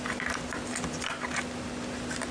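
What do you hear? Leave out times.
Irregular small clicks, taps and scrapes of fingers handling a Konica POP compact 35 mm camera while loading film into it, with a faint steady hum underneath.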